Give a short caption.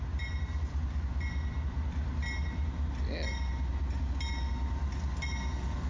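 Freight train led by Norfolk Southern and BNSF diesel locomotives passing a grade crossing, with a steady deep engine rumble throughout.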